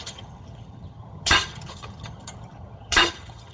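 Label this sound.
air rifle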